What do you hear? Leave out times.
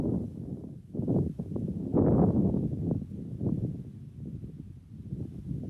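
Irregular low thumps and rustling from footsteps on a rocky, loose-soiled bank and the handling of a hand-held camera, with a few sharper knocks.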